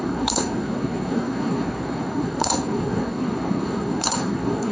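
Clicks of a computer pointer button: three pairs of sharp clicks, each a quick press and release, spaced about two seconds apart, over faint room tone.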